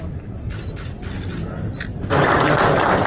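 A few faint clicks, then a roomful of people breaks into applause about two-thirds of the way through, greeting the signing of an agreement.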